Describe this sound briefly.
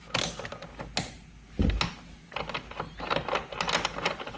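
Hand ratchet with a 19 mm socket clicking in irregular runs as it is swung back and forth to undo the lower seat belt anchor bolt.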